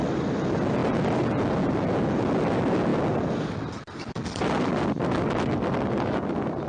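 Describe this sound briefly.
Wind buffeting the microphone of a camera on a paraglider in flight: a loud, rushing roar that swells and eases.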